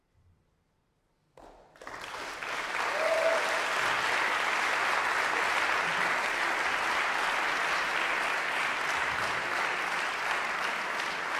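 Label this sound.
applause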